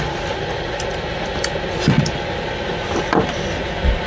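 A few small clicks and knocks as a metal push-button switch and its wires are handled and laid on a wooden board. The loudest is one sharp click about three seconds in, followed by a short scuffing knock near the end.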